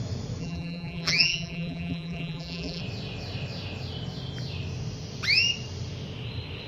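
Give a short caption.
Female domestic canary calling for a male.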